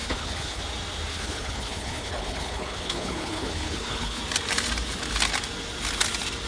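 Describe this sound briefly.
Handling sounds at an open car door.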